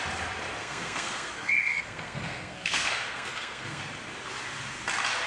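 Ice hockey rink noise: skate blades scraping the ice and dull knocks of sticks and puck. A short single blast of a referee's whistle comes about two seconds in, the signal that play is stopped.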